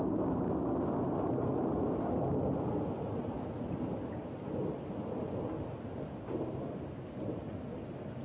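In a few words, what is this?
thunder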